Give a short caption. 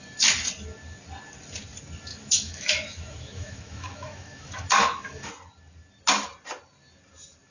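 Metal putty knife scraping and tapping on a tile piece and can rims while mixing two-part non-sag epoxy. The sound is a string of short, irregular scrapes and clicks.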